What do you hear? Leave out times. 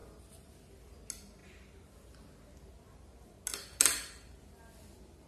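Kitchen knife knocking against a serving tray as set agar fruit jelly is cut into pieces.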